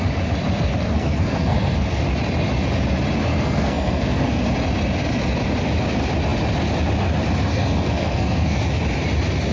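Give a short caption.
Freight train of tank cars and covered hoppers rolling past, a steady loud noise of steel wheels running on the rails.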